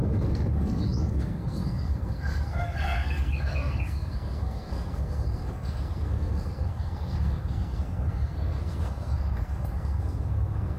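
A single sharp thump just after the start, the loudest sound, over a steady low hum. From about two seconds in, an animal calls once for about a second and a half.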